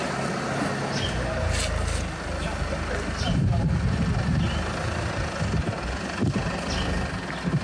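Forklift engine running with a steady low drone that sets in about a second in, with people talking over it.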